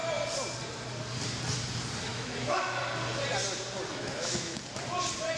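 Several men shouting and calling out over one another in a gym during sprint drills, over a steady low hum.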